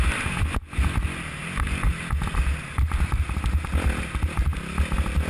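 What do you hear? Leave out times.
Dirt bike engine revving up and down repeatedly as the bike accelerates and slows on a dirt track, heard from a helmet-mounted camera with heavy wind rumble on the microphone.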